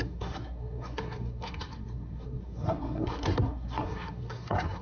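Tarot cards being handled and shuffled over a wooden table: a run of light clicks and card snaps, with a few sharper taps about three and a half and five seconds in.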